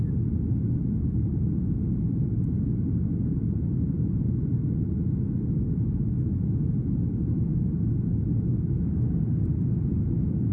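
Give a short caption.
Steady cabin roar inside a Boeing 737-800 climbing after takeoff: its CFM56-7B jet engines and the airflow heard from a window seat, a low even rumble with no change throughout.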